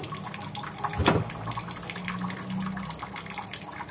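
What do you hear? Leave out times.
Yardlong beans snapped by hand into short pieces.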